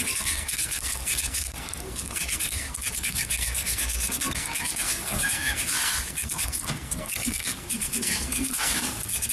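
Rapid, irregular scratching, rubbing and small clicks of hands handling an angle grinder armature, working a rubber cap on the shaft beside the commutator.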